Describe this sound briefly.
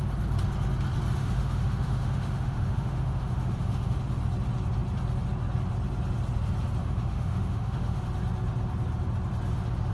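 Route bus running along the road, heard from inside the cabin: a steady low engine drone with tyre and road noise.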